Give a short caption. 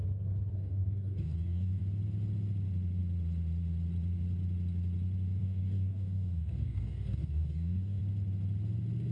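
Dirt-track race car's engine heard from inside the cockpit, idling steadily.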